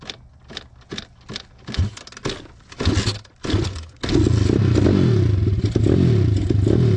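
SSR 170TX pit bike's single-cylinder engine being started: a series of short cranking and sputtering bursts, growing louder, before it catches about four seconds in. It then runs, revving up and down.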